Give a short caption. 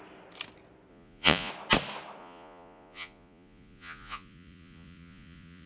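Sig Sauer P320 Spectre Comp 9mm pistol fired in quick pairs: four double taps.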